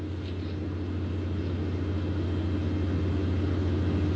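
Steady low hum with a faint even hiss, the background noise of a home video-chat microphone, growing slightly louder.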